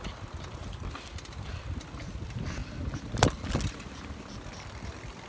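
Rumble and scattered clicks of a handheld phone being carried fast over pavement, with one sharp knock about three and a half seconds in, as the ground underneath changes from sidewalk to road.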